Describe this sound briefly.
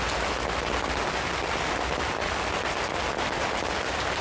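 Steady rain falling on a camping tarp overhead: a constant hiss of rain dotted with many sharp drop taps.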